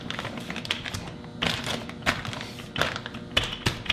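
Wooden rolling pin pressed and rolled over ground beef in plastic vacuum-sealer bags: irregular clicking and crinkling of the plastic as the meat is flattened.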